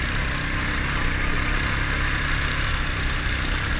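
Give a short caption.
Honda ATV's single-cylinder four-stroke engine running steadily under way on a trail.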